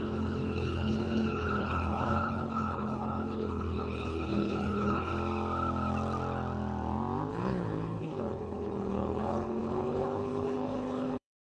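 Motorcycle engine held at steady high revs with tyre-squeal noise, the revs rising and falling briefly about seven and a half seconds in. The sound cuts off abruptly near the end.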